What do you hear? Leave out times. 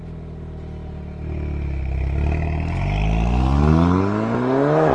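A tuned Volkswagen Golf 7 R's turbocharged four-cylinder engine through a loud custom exhaust. It pulls away.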